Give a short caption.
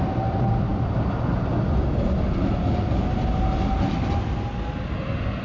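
Rail vehicle rolling past: a steady rumble of wheels on the track, with faint squealing tones that now and then rise in pitch.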